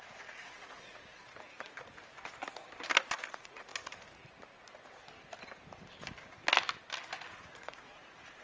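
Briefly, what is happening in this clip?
Skateboard wheels rolling on concrete, with a few sharp clacks of the board hitting the ground.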